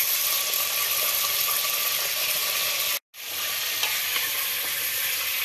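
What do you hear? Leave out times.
Bone-in mutton pieces frying in hot oil in an aluminium pressure cooker.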